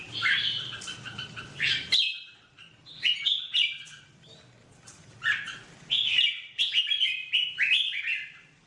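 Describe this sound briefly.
Red-whiskered bulbuls singing: one short, bright phrase of a few quick notes after another, with brief pauses between.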